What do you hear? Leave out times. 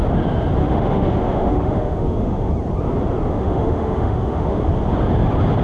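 Steady wind rushing and buffeting over the microphone of a camera held out during a tandem paragliding flight.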